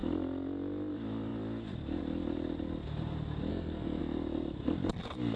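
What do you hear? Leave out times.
Dirt bike engine running as the bike is ridden over rough trail, its revs rising and falling with the throttle.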